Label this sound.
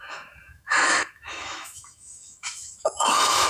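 breathing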